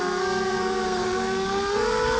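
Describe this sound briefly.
Mini H quadcopter's four T-Motor 2206 brushless motors spinning Gemfan 5030 two-blade props, heard from the onboard camera as a steady whine of several close tones.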